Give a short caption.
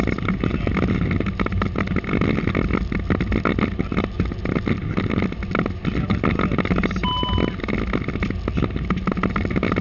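Airbus A330-200 cockpit noise on the landing roll: a steady rumble of the airliner rolling down the runway.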